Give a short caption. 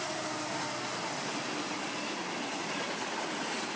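Florida East Coast Railway freight train passing at close range.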